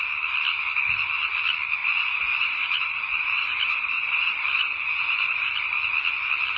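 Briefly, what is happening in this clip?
A dense, steady chorus of many frogs calling at once, their rapid overlapping pulses forming one unbroken wall of sound.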